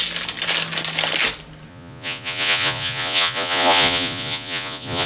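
Foil wrapper of a baseball card pack crinkling and tearing as it is opened, in two spells of crackling with a short pause between them.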